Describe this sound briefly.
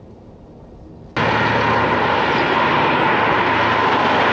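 Aston Martin DB9's 5.9-litre V12 being driven along an open road, heard from the roadside over a steady noisy hiss.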